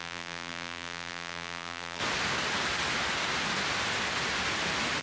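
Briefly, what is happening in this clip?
A steady, even rushing hiss that holds at one level with no breaks.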